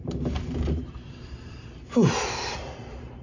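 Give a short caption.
A bowling ball being handled and set on a countertop.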